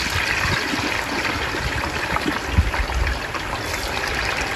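Battered fish being lowered into hot oil in a pot, the oil sizzling and bubbling in a steady hiss as it deep-fries.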